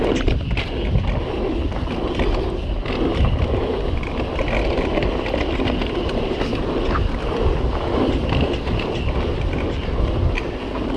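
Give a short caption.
Guerrilla Gravity MegaTrail mountain bike running fast down a dirt trail: knobby tyres rolling over the ground, with the bike clattering and rattling over bumps.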